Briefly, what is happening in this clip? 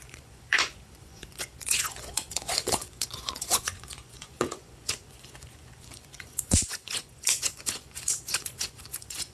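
Slime being handled and pulled out of thin plastic containers: irregular crackling and crinkling in clusters, with quiet gaps.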